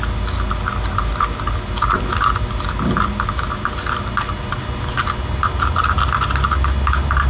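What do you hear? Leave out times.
Stationery glue and a drop of sodium tetraborate being stirred in a small plastic jar to make slime: faint, quick, irregular scraping and clicking against the jar.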